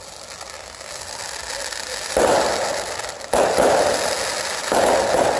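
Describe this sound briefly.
Fireworks display.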